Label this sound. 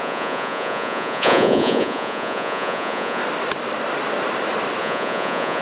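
rifle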